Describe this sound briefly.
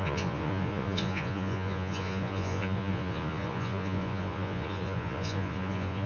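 Close-miked eating of bakso meatball soup with spinach: wet, squishy chewing and slurping, with scattered short clicks, over a steady low hum.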